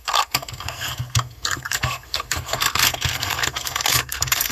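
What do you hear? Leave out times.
Hard plastic Tobot transforming toy car being folded into its robot form by hand: irregular clicks and snaps as joints turn and panels lock into place.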